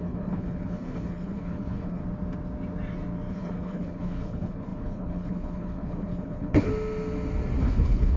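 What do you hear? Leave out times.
Steady hum of an electric train standing at a station.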